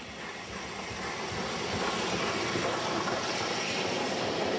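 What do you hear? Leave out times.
Steam locomotive 34067 Tangmere, an unrebuilt Bulleid Battle of Britain class Pacific, with its support coach, approaching and running through a station at speed.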